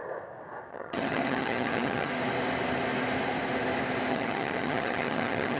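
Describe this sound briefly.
Jet engine of an F-35I fighter rumbling as it flies past overhead, unsteady and muffled.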